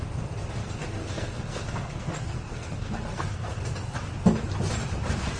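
Scotch-Brite pad scuffing the epoxy-primed edges of a steel door skin: a dry, back-and-forth rubbing with one sharper knock near the end.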